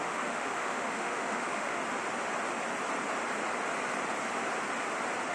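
Steady rain drumming on a roof, an even hiss with no separate drops or gusts standing out.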